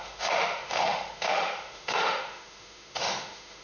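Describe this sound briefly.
Chef's knife chopping an onion on a wooden cutting board.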